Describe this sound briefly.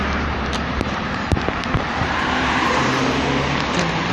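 Road traffic: cars running and passing on the street, a steady hum of engines and tyres.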